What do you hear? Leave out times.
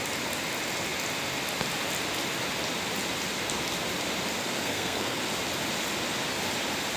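Steady rain falling on wet pavement and plants, an even hiss with scattered small drop ticks.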